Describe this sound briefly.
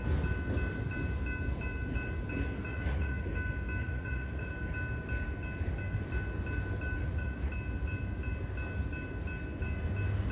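Autorack freight cars rolling past: a steady rumble and clatter of steel wheels on the rails.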